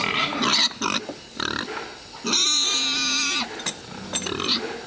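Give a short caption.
Crowded fattening pigs squealing in several loud, shrill bursts.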